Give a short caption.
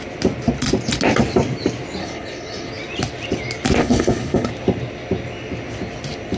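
Knife chopping through a blue catfish's backbone to cut steaks on a metal table.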